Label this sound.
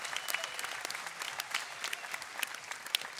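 applause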